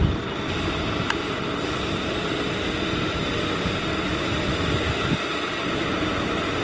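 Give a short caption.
Kubota M6040SU tractor's diesel engine running under load as it hauls sacks of rice across a field, its pitch rising and falling with the throttle.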